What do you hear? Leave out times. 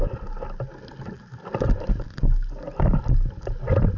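Muffled water noise picked up by a camera in an underwater housing, with irregular knocks and thumps throughout and a low rumble.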